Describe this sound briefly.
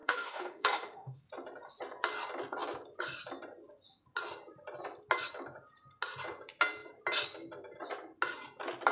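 A steel spoon repeatedly scrapes and knocks against an aluminium kadai while onions and a coarse ground spice mix are stir-fried.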